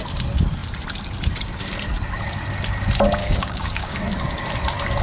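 Water splashing and pouring out of the anode-rod port of a Suburban RV water heater tank while a flushing wand rinses the inside, washing out mineral deposits. One sharp knock about halfway through.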